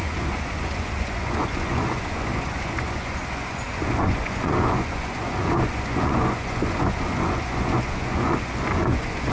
Vilnius, Lithuania, an attempt to listen underwater
not the best season for hydrophone, but...
Vilniaus miesto savivaldybė, Vilniaus apskritis, Lietuva